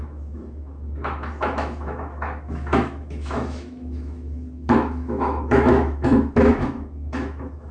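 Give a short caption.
Metal clicking, scraping and rattling of a doorknob latch being pried and worked with a screwdriver, the latch catching and not coming free.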